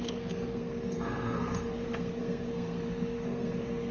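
A steady low electrical hum from equipment in the room, with a brief higher buzz about a second in and a few faint ticks of hands handling the masking tape.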